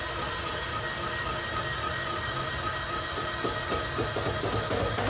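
Homemade scissor-jack awning lift being wound down on its threaded lead screw, a steady mechanical running sound. Near the end comes a quickening run of clicks and knocks as the lift nears the bottom, where a protruding roll pin strikes the lift arm.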